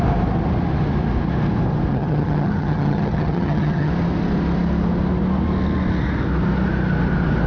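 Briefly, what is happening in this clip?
Go-kart engine heard onboard at racing speed, its revs climbing and dropping several times as the kart laps the track, over a steady rush of wind and tyre noise.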